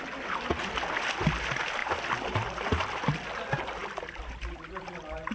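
Pool water splashing as a child kicks and paddles in an inner tube, many small splashes close together.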